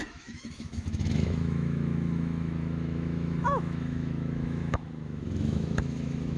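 An engine running steadily, coming up about a second in and then holding an even note. Two sharp knocks toward the end.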